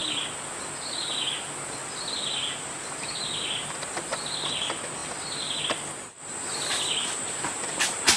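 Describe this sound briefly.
Forest ambience: a steady high-pitched insect drone.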